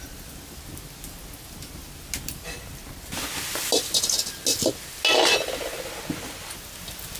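Dishes, pots and utensils being handled: a run of sharp clinks and knocks, busiest around the middle, with a short clattering burst a little past halfway.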